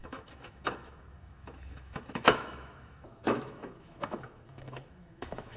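Irregular clicks and knocks of hand tools and parts being handled, about a dozen in all, with two louder sharp knocks near the middle.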